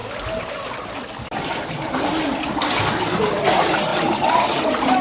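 Running water rushing and splashing around the feet of people wading through a shallow stream inside a narrow stone tunnel, getting louder about one and a half seconds in and again a second later.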